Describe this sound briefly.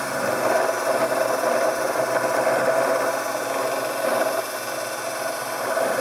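Sherline vertical mill with a square end mill cutting into the vise.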